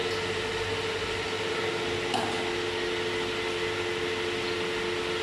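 Steady machine hum with a couple of held tones over a constant hiss, like a fan or motor running in the workshop. A single light tap about two and a half seconds in.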